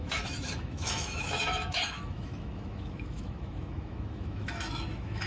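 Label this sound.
metal clinking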